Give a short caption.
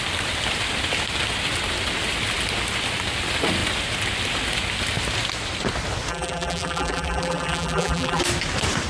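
Steady rain falling, with scattered sharp drips and taps through it.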